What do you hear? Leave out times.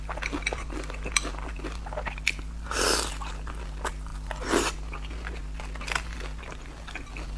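Close-miked eating of pan-fried dumplings with a crispy lace skirt: irregular crisp crunches as the fried crust is bitten, and wet chewing in between, over a steady low hum.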